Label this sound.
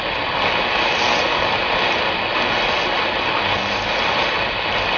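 shortwave radio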